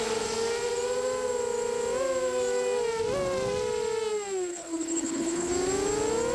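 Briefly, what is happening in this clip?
Electric motors and propellers of a small multirotor drone whining in flight, several tones shifting against one another as the motor speeds change.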